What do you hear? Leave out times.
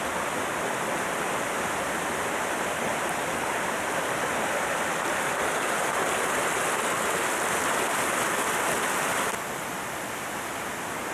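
Steady rushing of a mountain stream.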